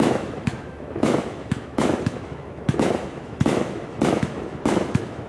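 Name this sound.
fireworks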